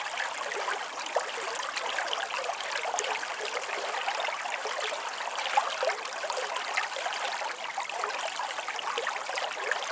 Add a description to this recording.
spring stream downhill ancient Voruta mound